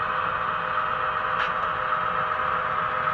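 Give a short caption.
Sound-equipped model diesel locomotive's onboard speaker playing a steady diesel engine drone as the train pulls slowly away.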